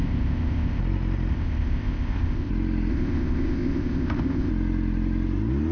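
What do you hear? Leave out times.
Motorcycle engine idling steadily.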